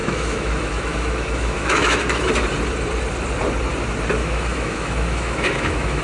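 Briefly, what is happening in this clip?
Diesel engines of Caterpillar hydraulic excavators running steadily under load while digging rocky soil. A few sharp knocks come from the buckets against rock.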